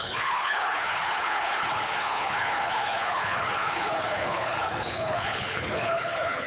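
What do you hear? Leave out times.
Crowd chatter and calls echoing around a gymnasium during a basketball game, with a basketball bouncing on the hardwood floor at times.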